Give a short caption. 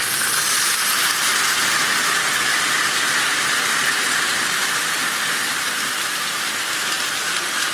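Several Plarail battery-powered toy trains running at once on plastic track, making a steady whir from their small gear motors and wheels.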